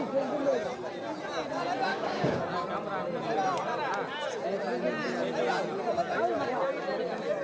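Crowd chatter: many men's voices talking over one another at once, a continuous babble with no single voice standing out.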